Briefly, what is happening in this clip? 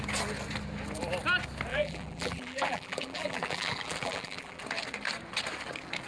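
Wooden street hockey sticks clacking against a plastic ball and the asphalt in repeated sharp knocks, with players shouting during play.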